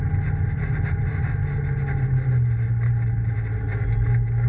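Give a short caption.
Polaris RZR side-by-side's engine running on the move, heard from inside the cab, its pitch rising and falling as the throttle is worked, over a steady rush of wind and tyre noise.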